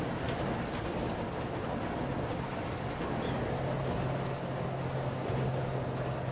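Volvo coach's diesel engine running under way, heard from the driver's cab, with steady road noise. A low engine hum grows stronger about two and a half seconds in.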